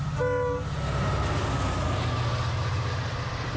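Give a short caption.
Express passenger train passing at speed behind a WDP-4D diesel locomotive: the locomotive's engine runs heavily.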